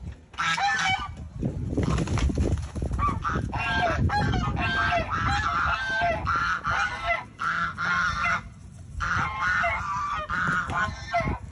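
Domestic geese honking loudly and repeatedly, a run of harsh calls with short breaks and a brief pause near the end, the aggressive honking of geese squaring up to a peacock.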